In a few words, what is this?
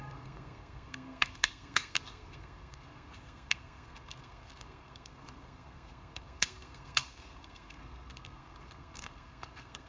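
phone disassembly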